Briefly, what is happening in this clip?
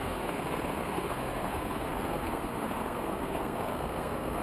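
Steady rushing airflow noise of an L-13 Blaník glider in flight, the wind pressing on a camera mounted outside the cockpit.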